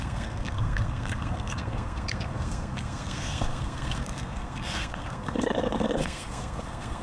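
French Bulldog puppy chewing a raw whole chicken: irregular wet crunches and clicks as it bites through the bones and tears at the meat. A brief louder rasping sound comes near the end.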